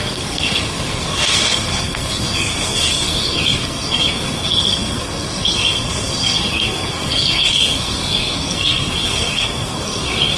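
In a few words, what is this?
birds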